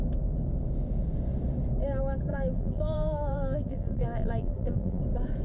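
Steady low rumble of a car's engine and tyres heard from inside the cabin while driving, with a voice coming through in short stretches around the middle.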